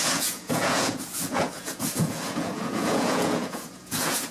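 Congoleum sheet vinyl flooring rustling and scraping as the roll is pushed and pulled across the floor, with a loud scraping rustle at the start, then softer rustles and a couple of dull knocks.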